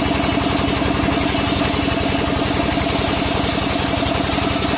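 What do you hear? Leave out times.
Vertical band sawmill running steadily while a wooden beam is fed through the blade: a constant machine hum with a steady mid-pitched tone.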